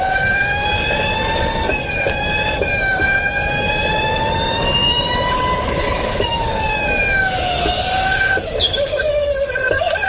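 Electric go-kart's motor whining. Its pitch climbs slowly for about six seconds, then falls as the kart slows, and starts to rise again right at the end, over a steady low rush of noise.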